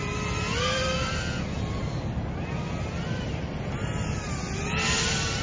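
Kingkong/LDARC ET100 micro brushless quadcopter whining in flight, its pitch rising and falling with throttle over a steady low rumble, with a brief swell of noise near the end. The battery sounds like it's getting a little weak.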